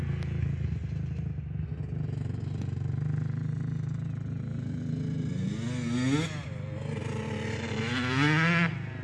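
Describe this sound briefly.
Kawasaki KFX400 four-stroke quad and big-bore Yamaha YZ125 two-stroke dirt bike engines running on a dirt flat track.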